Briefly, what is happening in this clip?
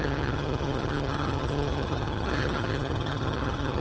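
Small Chinese motorcycle's engine running at low revs while the bike creeps along in slow traffic, a steady engine note under low rumble from road and air on the helmet microphone.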